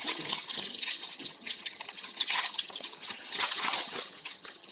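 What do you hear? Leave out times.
Crinkling and crackling of a shiny foil wrapper being worked off a small trading-card box by hand: an irregular run of faint crackles.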